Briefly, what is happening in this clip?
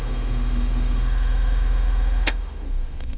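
Caterpillar 259D compact track loader's diesel engine running, heard from inside the cab.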